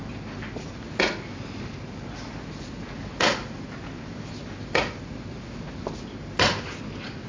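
Blitz chess being played: sharp knocks of the chess clock's buttons being slapped and pieces set down on a wooden board, five loud ones at irregular intervals of one to two seconds with a fainter tap among them.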